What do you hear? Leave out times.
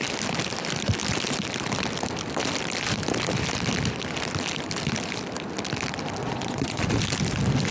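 Footsteps crunching in fresh snow, irregular crackles throughout.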